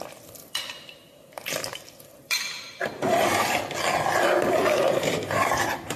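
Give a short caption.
A metal ladle knocks against an aluminium stockpot a few times.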